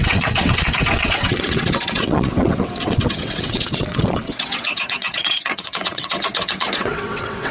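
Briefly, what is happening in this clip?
Metallic clanks and clicks of hand work on a gearbox slung from an engine crane by a ratchet strap and chain.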